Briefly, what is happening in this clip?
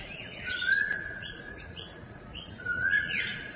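Birds chirping and calling.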